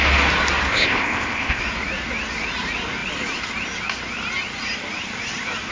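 The echoing rumble of a large aerial fireworks shell that has just burst, fading over about two seconds, then a sharp distant crack of another burst about three and a half seconds in. Faint short rising chirps repeat about four times a second under it.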